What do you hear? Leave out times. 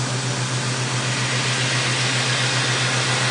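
Hurco VMX30Di CNC vertical mill chamfering an aluminum part with a 1/2-inch chamfer tool at 7,639 rpm under flood coolant: a steady hiss of coolant spray and cutting over a constant low spindle hum, swelling slightly a couple of times.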